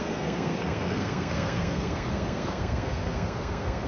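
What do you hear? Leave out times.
Ocean surf breaking and washing up the beach, a steady rush of water, with wind buffeting the microphone in short low gusts.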